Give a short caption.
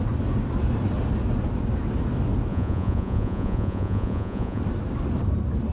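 Steady drone of a Scania K360 IB coach on the move, engine and road noise heard inside the cabin.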